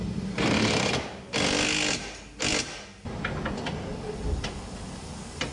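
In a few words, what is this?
impact wrench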